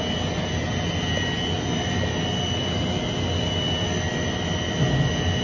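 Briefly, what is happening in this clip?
850 mm six-colour flexo printing machine running at speed, the paper web feeding over its rollers: a steady mechanical drone with constant high whines over a low hum.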